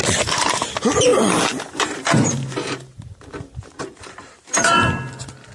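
Clatter and knocks of a person settling onto the seat of an old tractor and taking hold of its controls, with a sharp metal clunk near the end. The engine is not running.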